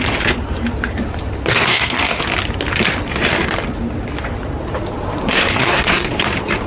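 Plastic bag of shredded salad crinkling in bursts a few seconds apart as it is shaken out.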